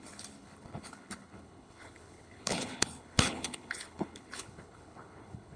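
A quick cluster of sharp clicks and knocks about two and a half seconds in, the loudest a single sharp knock, with a few lighter clicks after it.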